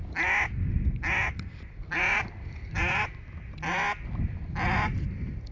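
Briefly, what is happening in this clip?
Goose calling.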